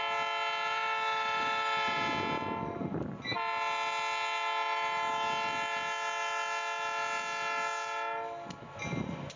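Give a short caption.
Diesel switcher locomotive's air horn sounding a series of blasts, long, long, short, long and long again, the pattern of a grade-crossing warning.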